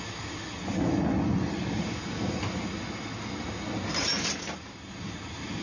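Glassblowing bench torch flame running with a steady rushing rumble as tubing is heated in it, swelling a little about a second in. Just after four seconds there is a brief bright clink.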